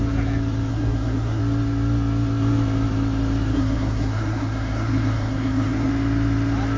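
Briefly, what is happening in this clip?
Motorboat engine running at a steady cruising speed, a constant drone with no change in pitch.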